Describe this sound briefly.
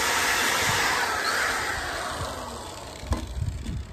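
Hand-held power sanding disc whirring against a wooden bowl spinning on a wood lathe, a steady hiss.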